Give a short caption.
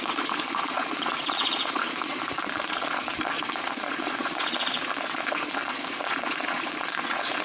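Samovar at a rolling boil, with hot water running from its tap into a cup.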